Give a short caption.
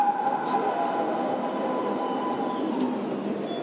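Kawasaki R-143 subway car's Bombardier MITRAC traction motors whining as the train slows, over a steady wheel and track rumble.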